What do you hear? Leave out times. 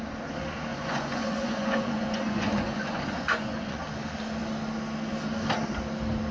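Doosan DX140 wheeled excavator's diesel engine running at a steady hum while it digs and loads dirt, with a few scattered knocks.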